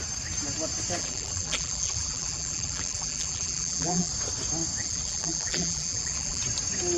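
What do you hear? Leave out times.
Steady, high-pitched chorus of insects, unchanging throughout.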